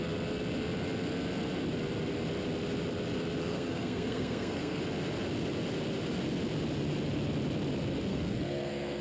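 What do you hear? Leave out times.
Ducati 1199 Panigale S's Superquadro V-twin under hard acceleration on a race track, heard from onboard over wind rush. The engine note climbs in a long pull with a brief dip at a gear change, holds.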